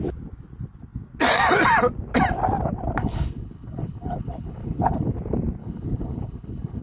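Gusty wind buffeting the microphone with a low, unsteady rumble. About a second in comes the loudest sound, a short vocal burst from a person, like a cough, followed by two shorter, fainter bursts.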